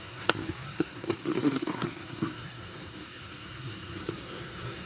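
Cooking in a metal pan on a gas stove: a steady hiss, with scattered clicks and knocks and a short low gurgle in the first half.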